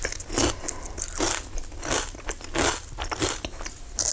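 Potato chips being bitten and chewed with the mouth, a run of crisp crunches about two a second.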